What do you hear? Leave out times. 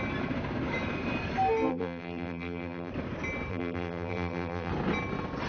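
Baldwin S12 diesel switcher locomotive running with a steady low rumble.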